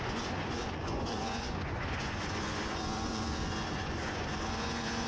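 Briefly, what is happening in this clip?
Fantic XE 300 two-stroke enduro motorcycle engine running while riding off-road, its revs dropping and picking up again several times as the throttle is worked, over a steady rush of noise.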